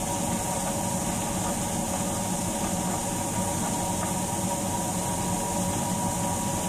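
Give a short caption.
Steady kitchen hum with a constant whine from a running motor, over an even hiss from the pan of dried fish (tuyo) cooking on the electric stove.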